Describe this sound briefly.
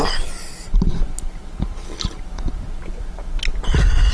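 A person coughing.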